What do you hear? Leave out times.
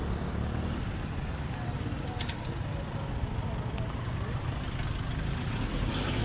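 Road traffic passing close by: motorcycles.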